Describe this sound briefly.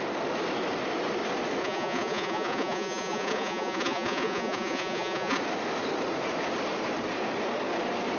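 Pullman-Standard R46 subway train running into an underground station, a loud, steady rumble of steel wheels on rail with clickety-clack.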